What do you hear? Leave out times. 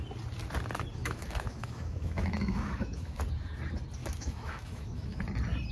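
Footsteps through grass, with a few faint sheep bleats now and then.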